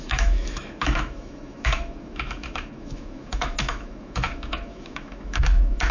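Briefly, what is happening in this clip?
Computer keyboard being typed on in short, irregular bursts of key clicks, with a few low thuds among them.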